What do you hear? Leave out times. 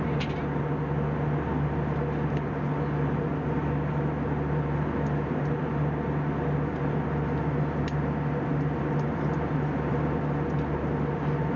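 Steady cabin drone of an Airbus A320-214 in cruise: engine and airflow noise with a constant low hum, unchanging throughout.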